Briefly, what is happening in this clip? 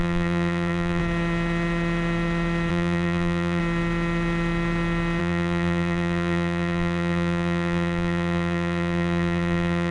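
Airstar Mongoose RC helicopter's engine and rotor running at a constant speed in flight, heard up close from a camera strapped to its nose: a loud, steady hum at one pitch with many overtones.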